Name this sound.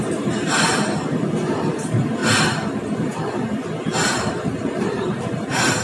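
breathing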